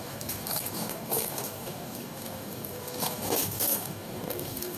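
Hands handling a long cardboard parcel wrapped in plastic packing tape: scattered short crinkles and rustles, with two louder crinkles in quick succession about three and a half seconds in.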